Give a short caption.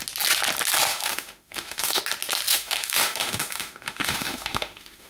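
Wrapper of a Panini Score trading-card value pack crinkling and tearing as it is ripped open by hand.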